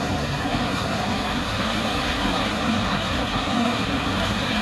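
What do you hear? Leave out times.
New Holland 2100 self-propelled forage harvester running steadily under load while chopping corn for silage: a continuous heavy machinery drone with a constant hum.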